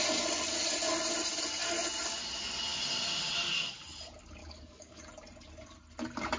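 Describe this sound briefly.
Two flushes of 1960s American Standard Afwall wall-hung toilets through chrome flushometer valves, both very aggressive.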